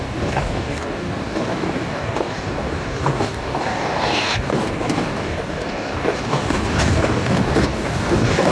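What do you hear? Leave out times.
Wind buffeting the microphone over choppy water, with irregular splashes and slaps of water and sailcloth around racing sailing dinghies.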